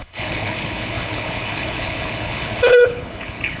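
Steady hiss and low hum on a telephone line, with one short, loud, steady-pitched tone about three seconds in.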